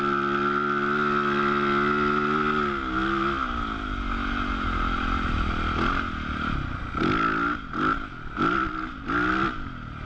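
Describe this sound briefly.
Yamaha YZ450F dirt bike's single-cylinder four-stroke engine under way, revving up and down with the throttle, with brief dips in pitch a few times.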